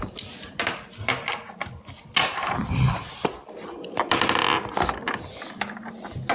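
Handling noise on a wooden table: irregular light clicks and knocks with brief rubbing, a quick cluster of clicks and a scrape about four to five seconds in.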